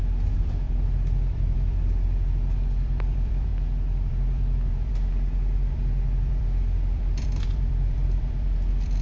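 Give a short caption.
Double-decker bus running in slow traffic, heard from inside on the upper deck: a steady low rumble with a few brief sharp clicks and rattles.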